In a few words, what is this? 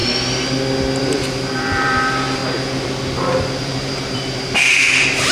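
hiss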